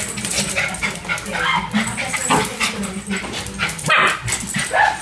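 Small poodle yipping and barking in excited play: several short calls, with one louder bark about four seconds in.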